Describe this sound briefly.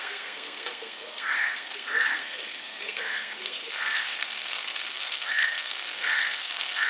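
A crow cawing repeatedly, about ten short caws in runs of two or three, over the steady sizzle of a frying pan.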